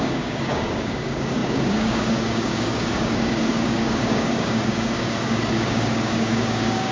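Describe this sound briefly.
R160 subway train pulling out of the station and running off down the tunnel, a steady low rumble of motors and wheels on rail.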